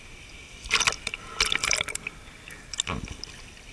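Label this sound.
water splashing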